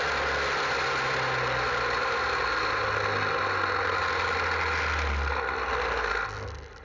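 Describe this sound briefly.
Portable fire-sport pump engine running at full throttle, driving water through charged hoses to the nozzles, its pitch wavering slightly.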